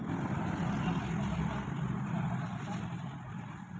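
A low engine rumble, like a motor vehicle passing, swells over the first second or two and then fades. Right at the end a hammer strikes a nail into a bamboo pole.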